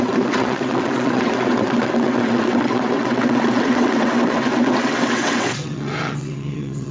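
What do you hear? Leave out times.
Countertop blender running at steady speed, blending frozen strawberries with milk and cottage cheese into a smoothie.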